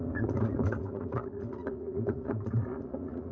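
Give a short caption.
Onboard running sound of a JNR 115 series 1000 subseries electric train motor car: its MT54 traction motors and gears hum at a steady pitch, with many short clicks and rattles from the running train.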